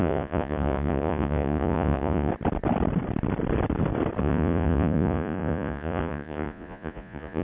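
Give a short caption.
Wind buffeting the microphone of a motorcycle riding at speed, with the motorcycle running beneath it as a gusty, crackling rush.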